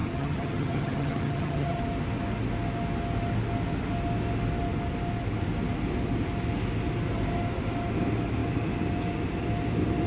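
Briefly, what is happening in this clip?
A new Seoul Line 5 subway train with PMSM traction motors, heard from inside the passenger car while it runs.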